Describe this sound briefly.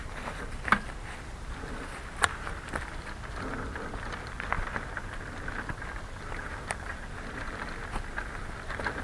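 Dry leaves and twigs crackling under the knobbly tyres of a KMX Cobra recumbent trike as it rolls over a leaf-covered woodland track, with scattered sharp clicks and snaps.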